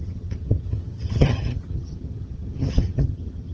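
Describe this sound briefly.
Needle and embroidery thread being pulled through 25-count Zweigart fabric, stitch after stitch.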